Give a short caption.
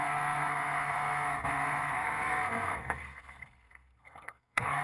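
Stealth RC boat's motor heard from on board.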